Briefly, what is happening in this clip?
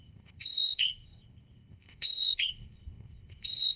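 An ashy tailorbird (sold as a 'prenjak') calling repeatedly in the agitated 'fighting' mood that keepers prize.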